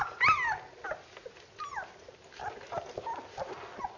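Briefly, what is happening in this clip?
Two-week-old Czechoslovakian wolfdog puppies whining and squealing.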